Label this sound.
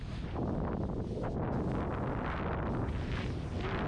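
wind noise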